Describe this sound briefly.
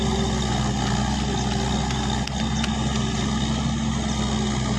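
Kangro paddy tractor's engine running steadily while it works a flooded rice field.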